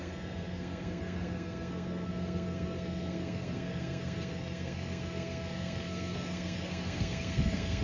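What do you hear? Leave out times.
Tractor pulling a Lemken Solitair DT grain drill across the field at about 8 mph.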